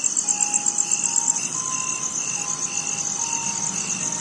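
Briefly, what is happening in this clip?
Crickets chirping steadily in the night.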